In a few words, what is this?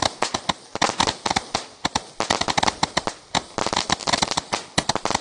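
firework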